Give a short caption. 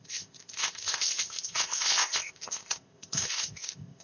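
Foil trading-card pack wrappers crinkling and tearing as packs are opened and the cards handled: irregular crackly rustles.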